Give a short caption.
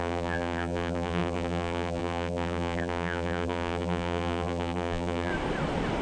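Steady rushing of a flowing river.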